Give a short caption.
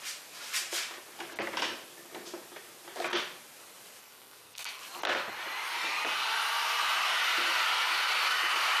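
A few light clicks and knocks of things being handled on a table.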